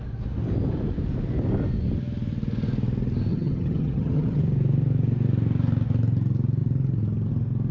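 A motor vehicle's engine running close by, growing louder about half a second in and staying strong, its pitch sweeping up and down.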